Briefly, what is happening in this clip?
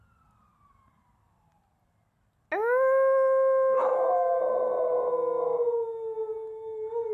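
Dog howling: five long drawn-out howls with short pauses between them.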